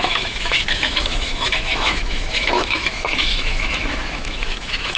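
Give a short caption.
Folding wooden bow saw being opened and set up by hand: irregular light wooden clicks and knocks, with cord and wood rubbing, heard close up.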